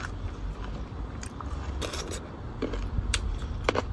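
A person chewing and crunching a mouthful of bamboo-shoot curry eaten by hand, with a few short sharp clicks of mouth and fingers.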